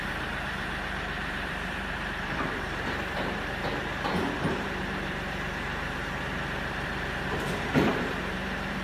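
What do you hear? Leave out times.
Kioti DK4510 compact tractor's 45 hp diesel engine running steadily while the loader hydraulics work a front snowplow, with a few clunks.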